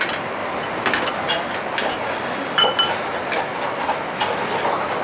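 Metal spoon clinking against a glass bowl while stirring a liquid sauce: a dozen or so light, irregular ticks, one of them ringing briefly like glass near the middle.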